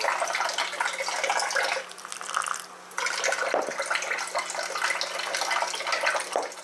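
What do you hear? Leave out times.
Fingers working water into crumbly shortcrust pastry mix in a bowl, a continuous rustling and squelching as the dough starts to clump.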